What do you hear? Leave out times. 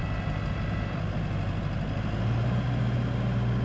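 Farm tractor's diesel engine working hard under load as it pulls a stuck tractor out of a hole.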